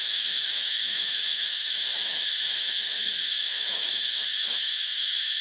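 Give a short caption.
Steady, unbroken high-pitched chorus of insects droning, with faint scattered lower sounds underneath.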